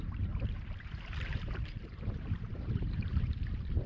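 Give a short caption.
Wind buffeting the microphone, a steady low rumble, over shallow water lapping and splashing around wading feet.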